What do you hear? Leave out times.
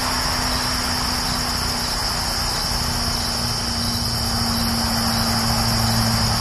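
Evening chorus of crickets: a steady high-pitched trill without a break.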